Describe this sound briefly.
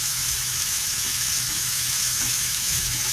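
Chopped onion, capsicum and tomato sizzling in a nonstick pan as they are stirred with a spatula: a steady frying hiss.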